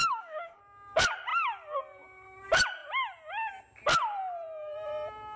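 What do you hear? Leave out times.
A dog "talking" in a string of howl-like calls that slide up and down in pitch, mimicking speech such as "I love you".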